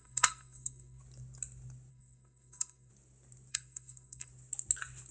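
Scattered light clicks and crackles of a plastic Squishy Pops blind capsule being handled and picked open by fingers.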